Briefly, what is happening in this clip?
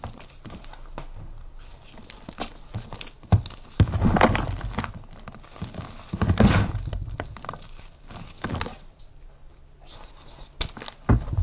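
Hands crumbling and crushing thick blocks of reformed gym chalk: dry crunching and crackling, with chunks and powder pattering onto a loose heap.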